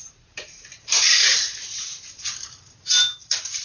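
Sharp handling clicks and a short rasping rush as a steel tape measure is pulled out against a glass chandelier, with a sharp clink that rings briefly about two and a half seconds in.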